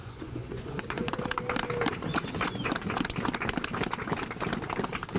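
A crowd applauding: many separate hand claps in a steady patter, with a few voices under it.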